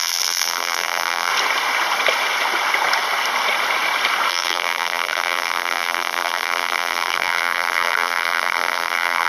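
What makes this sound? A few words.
frying pan sizzle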